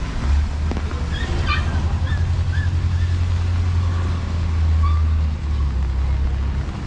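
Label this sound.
vehicle engine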